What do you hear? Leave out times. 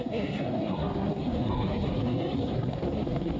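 Sodi rental kart's engine running hard under load, heard from the seat, its pitch rising and falling as the driver accelerates and lifts through the corners.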